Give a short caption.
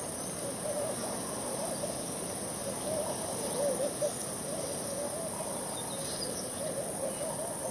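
Bush ambience at a waterhole.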